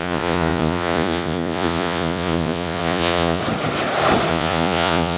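Airbus A340-300's four CFM56 turbofan engines passing low on final approach, landing gear down: a steady jet rumble with a faint high whine.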